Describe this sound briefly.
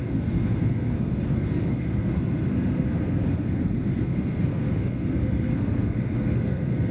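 Airliner cabin noise on descent: a steady low rumble of engine and airflow heard from inside the cabin.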